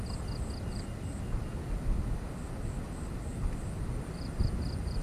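Wind buffeting the microphone in a steady low rumble, with a short run of about five high chirps near the start and again near the end.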